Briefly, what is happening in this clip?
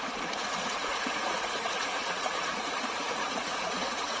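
Shallow rocky brook babbling over stones and a small cascade: a steady rush of running water.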